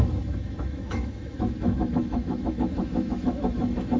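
Steam yacht Gondola's vee-twin, non-condensing steam engine running, heard as a quick, even ticking of about five or six beats a second over a low hum from about one and a half seconds in. A knock comes at the start and another about a second in.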